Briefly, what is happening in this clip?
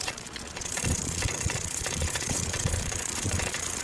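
A bicycle rolling along an asphalt path, heard from a handlebar-mounted camera: tyre rumble and the odd rattling knock from the bike, with wind buffeting the microphone.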